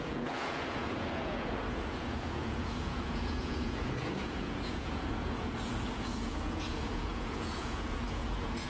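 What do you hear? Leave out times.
A steady din of car engines and crowd chatter as show cars drive slowly past.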